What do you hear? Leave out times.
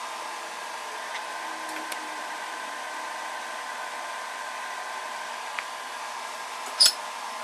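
TIG welding arc laying stitch welds on steel angle iron.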